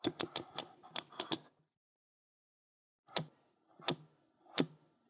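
Safe combination lock dial being turned, clicking. First comes a quick run of about seven clicks, then after a pause four slower, evenly spaced clicks.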